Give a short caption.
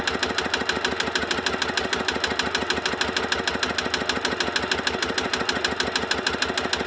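Kubota RT140 power tiller's single-cylinder diesel engine running steadily with a fast, even chugging beat.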